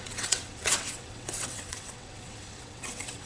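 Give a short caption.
Tarot cards being handled.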